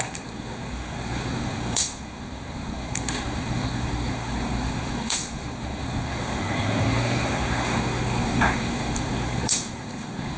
Chi-Feng silver god headdress 啟豐銀帽 - Welding and cutting the iron sheet
The traditional artisan making the silver god headdress. 工藝家製作銀帽過程